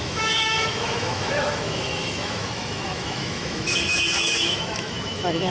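Steady low rumble of background noise with two short horn toots, one about half a second in and a brighter one about four seconds in; voices start near the end.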